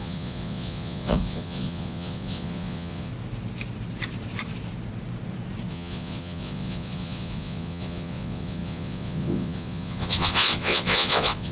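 Small glass jar of edible gold flakes being handled over a bowl: faint rustling and light ticks, one sharp click about a second in, then a quick run of loud sharp clicks near the end as the jar is tipped over the bowl.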